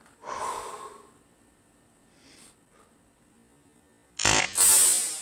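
A Crosman 2400 KT .177 airgun firing once, about four and a half seconds in: a sharp report running into about a second of noise. A softer burst of noise lasting about a second comes near the start.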